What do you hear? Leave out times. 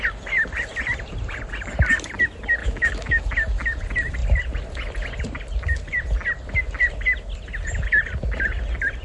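Ducklings peeping in quick runs of short, high notes, with pauses between the runs.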